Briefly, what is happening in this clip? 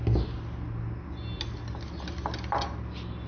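A wire whisk stirring a thick yogurt sauce in a ceramic bowl.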